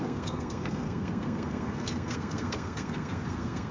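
Steady low outdoor rumble with scattered light clicks and small rattles of handling.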